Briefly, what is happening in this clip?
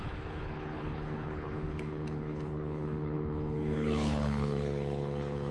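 Wind rushing over the microphone of a moving bicycle.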